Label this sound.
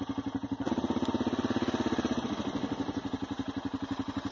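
ATV engine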